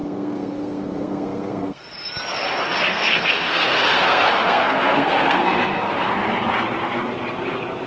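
A steady low hum, then after a cut a jet fighter flies past: its engine roar swells to a peak a couple of seconds later and slowly fades away.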